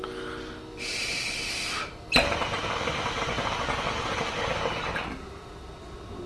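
Hookah water base bubbling steadily as a long draw is pulled through the hose, one of the first draws on a freshly heated bowl. A short hiss comes about a second in, then a sharp click, then about three seconds of bubbling that stops a second or so before the end.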